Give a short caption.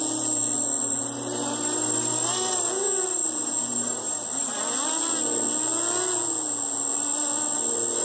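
QAV250 quadcopter's Emax MT2204 brushless motors spinning 5040 bullnose propellers, a buzzing whine whose pitch rises and falls continually as the throttle changes.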